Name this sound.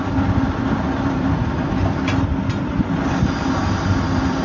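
tractor engine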